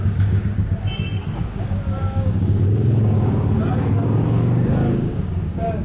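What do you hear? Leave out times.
Night street ambience: motorcycle and car engines running and passing, with people's voices in the background.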